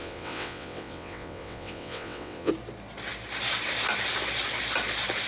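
A single sharp click about two and a half seconds in, then a paper towel wet with acetone nail-polish remover being rubbed steadily over the bottom of a dinner plate to scrub off sticker residue.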